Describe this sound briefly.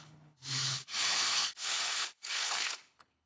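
Plastic dash trim clicking and knocking as it is pressed into place.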